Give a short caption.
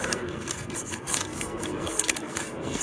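Close handling noise: sail cloth and a hand rubbing and scraping against the phone, with many irregular clicks and knocks.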